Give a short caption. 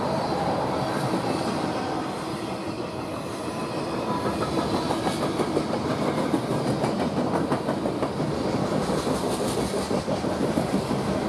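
Freight train at a grade crossing.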